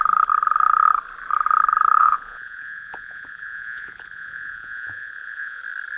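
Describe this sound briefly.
Male toads calling: a steady background chorus.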